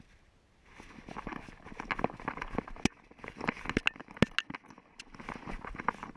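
A small dog's paws scrabbling and stepping over loose rock and gravel, heard very close, as a quick, irregular run of clicks and crunches with a short lull about a second in.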